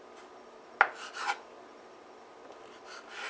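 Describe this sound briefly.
Kitchen knife cutting rolled roti dough into strips on a wooden cutting board.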